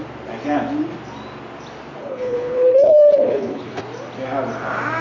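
A bird cooing: smooth low hoots, with one longer call about halfway through that rises and then falls, between a few short bits of a man's speech.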